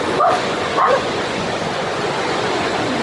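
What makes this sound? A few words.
dog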